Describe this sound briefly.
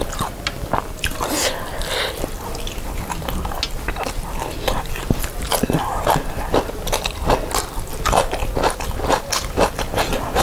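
A person chewing and biting mouthfuls of mutton curry and seekh kebab close to the microphone, with many sharp, irregular mouth clicks and smacks.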